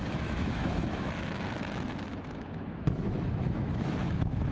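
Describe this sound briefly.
Aerial fireworks bursting overhead: a dense, unbroken barrage of bangs and crackling.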